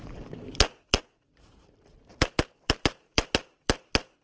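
Twelve pistol shots from a CZ Shadow 2 9mm with a red-dot sight: two about half a second in, then after a short pause five quick pairs, each pair a fraction of a second apart, two shots on each target.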